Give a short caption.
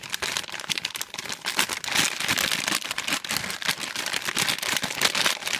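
Plastic surprise-bag packaging crinkling and rustling as it is handled and torn open, in bursts with a few short pauses.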